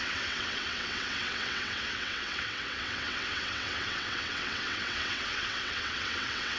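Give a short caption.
Yamaha YZ450F single-cylinder four-stroke dirt bike engine running at steady cruising speed, heard from the rider's helmet camera under heavy wind rush.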